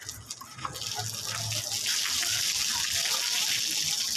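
Water rushing and splashing as an Asian elephant, fed by a garden hose, sprays water from its trunk over its body. The hiss of water builds about a second in and then holds steady.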